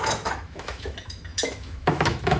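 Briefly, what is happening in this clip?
Metal bicycle hand tools (wrenches, pliers, cutters, screwdrivers) being set down one after another on a sheet of cardboard on a workbench: irregular clinks and knocks.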